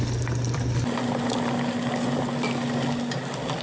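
Pot of pork broth simmering faintly, with small scattered pops and ticks over a low steady hum.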